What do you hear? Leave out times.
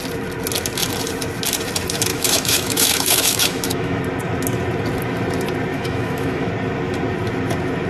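Foil lids and plastic seasoning sachets of instant cup noodles being peeled, torn open and handled, with dense crinkling and a few sharp tears.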